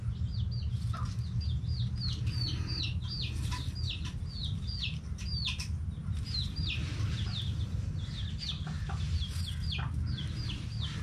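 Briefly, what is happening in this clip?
Chickens clucking.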